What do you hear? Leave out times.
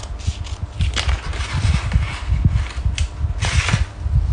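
Craft scissors snipping through a sheet of paper, with the paper rustling in several short bursts as it is cut and turned. Dull low knocks from handling run underneath.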